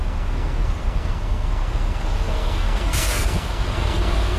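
City street traffic passing close by with a steady low rumble, and a truck's air brakes hissing briefly about three seconds in.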